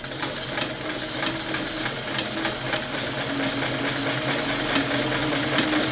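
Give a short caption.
Freshly serviced vintage Sears Kenmore heavy-duty sewing machine stitching through two layers of denim.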